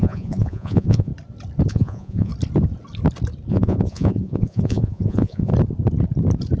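Wind buffeting the microphone in irregular low gusts, mixed with seawater sloshing against shoreline rocks.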